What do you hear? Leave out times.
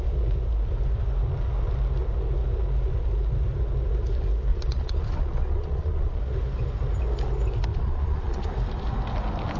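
Wind buffeting the microphone of a bike-mounted camera while cycling, a steady low rumble.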